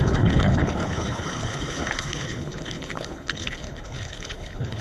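Scuba diver's exhaled bubbles from the regulator rushing past an underwater camera housing, loudest in the first second, then a quieter steady hiss with scattered small clicks.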